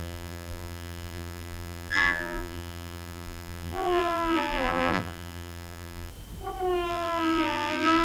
cricket outside, exercising creaking with wooden doors inside
Maribor, Slovenia, 19 August 2012